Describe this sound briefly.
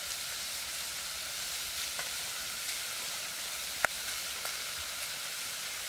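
Thin potato slices deep-frying in hot oil in a clay pot, a steady sizzle that grows louder as more slices go in, with scattered crackles and pops.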